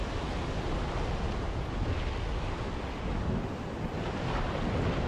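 Ocean swell breaking and washing over a rock ledge, a steady surf wash, with wind buffeting the microphone.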